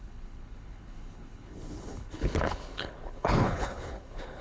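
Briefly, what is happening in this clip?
Handling noise close to the microphone: rustling and crunching with a few sharp knocks.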